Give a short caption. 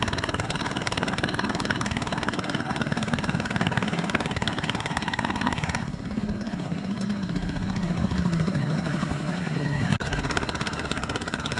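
Kubota single-cylinder diesel engine of a two-wheel walking tractor running steadily under load with a knocking clatter as it drags its paddle wheels and trailer through deep mud. The sound changes abruptly a few times.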